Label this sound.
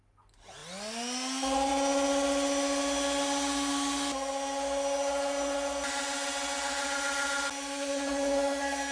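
orbital sander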